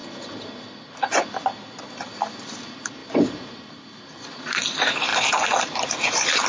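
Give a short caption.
Nitrile exam gloves rustling and crinkling as they are taken from the box and pulled onto the hands.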